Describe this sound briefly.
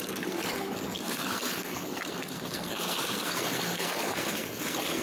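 Small waves lapping and splashing against a boat on choppy lake water.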